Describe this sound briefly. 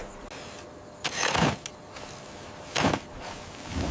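Hands clawing and scraping at dry, dusty earth.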